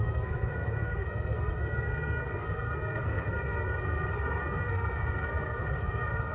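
Approaching train: a steady high-pitched whine with several tones that drift slightly in pitch, over a low rumble.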